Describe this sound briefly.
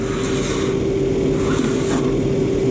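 Compact track loader's diesel engine running steadily with a constant hum.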